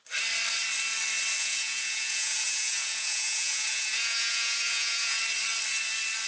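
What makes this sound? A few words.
belt sander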